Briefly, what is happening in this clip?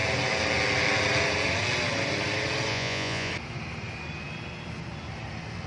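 Large multirotor drone's propellers and motors running with a steady high whine, the pitch drifting as the motors change speed.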